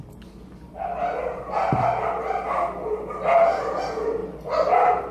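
A dog barking in short runs: a string of barks from about a second in, then louder single barks twice near the end. A sharp click comes just after the start.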